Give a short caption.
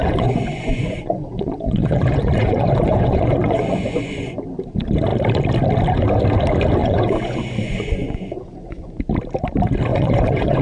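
Scuba diver's regulator breathing underwater.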